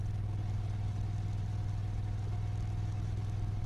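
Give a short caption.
Moto Guzzi V7 Special's 850 cc air-cooled transverse V-twin running at a steady, unchanging engine speed, with a deep low note and a fainter higher tone above it.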